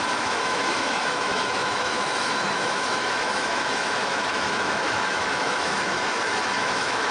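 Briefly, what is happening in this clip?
Automatic croissant dough sheeting line running: the rollers and conveyors give a steady mechanical noise with a faint constant whine.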